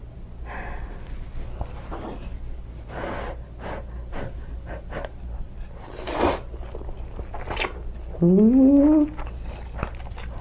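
A person slurping stir-fried noodles up from chopsticks several times, close to the microphone. About eight and a half seconds in comes a short hum that rises in pitch, the loudest sound.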